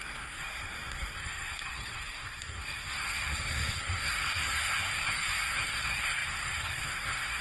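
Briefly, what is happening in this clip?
Wind rushing over a helmet-mounted camera's microphone and skis hissing through snow on a downhill run.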